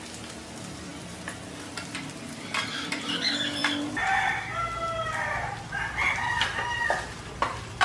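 Wooden spatula scraping and clicking against a pan as sliced shallots and garlic are stirred in oil, with a light sizzle. About two and a half seconds in, a rooster crows for several seconds.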